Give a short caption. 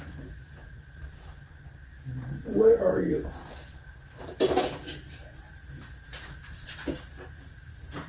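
Sparse kitchen handling noises over a faint steady hum.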